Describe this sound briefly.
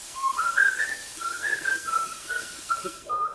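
A person whistling a tune.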